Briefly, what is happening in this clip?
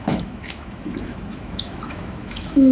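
People eating at a meal: chewing and biting, with scattered small clicks.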